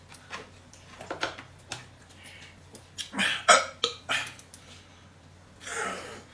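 Short, scattered mouth and throat noises from a person at a meal, in brief bursts about one, three and six seconds in.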